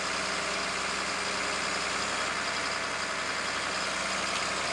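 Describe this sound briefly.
Crawler dozer's diesel engine running steadily as the machine moves.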